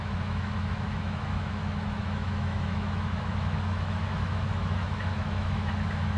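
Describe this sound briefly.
Claas Lexion 8900 combine harvester running while harvesting rapeseed: a steady low engine-and-machinery hum.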